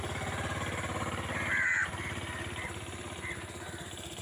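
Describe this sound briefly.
Crows cawing.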